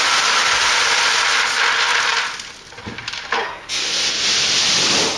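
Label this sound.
pouring gravel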